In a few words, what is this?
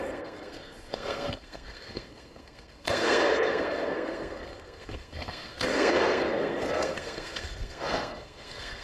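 gunshot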